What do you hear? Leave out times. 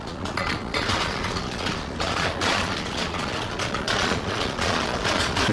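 Plastic chip packets crinkling and rustling as they are handled.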